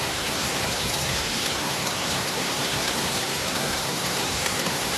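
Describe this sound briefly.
Steady rain falling on leaves and surfaces, with scattered sharp drop hits.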